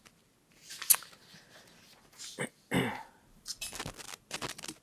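Sheets of paper being handled and turned over on a table, a series of short rustles. About three seconds in comes a brief throat clearing, the loudest sound.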